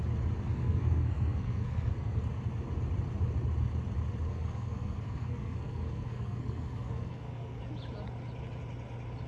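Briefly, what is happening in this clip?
Steady low hum of a vehicle engine idling, heard amid street background noise.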